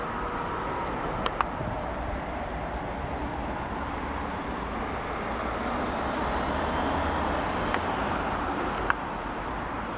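City road traffic: a steady hum of cars and buses passing on a busy square, with a few short sharp clicks.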